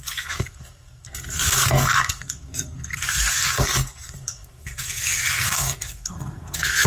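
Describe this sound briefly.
Chinese vegetable cleaver chopping green bell pepper on a wooden cutting board.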